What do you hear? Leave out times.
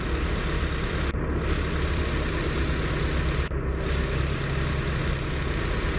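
Peugeot 306's 1.8-litre LFZ four-cylinder petrol engine idling steadily, heard close under the open bonnet.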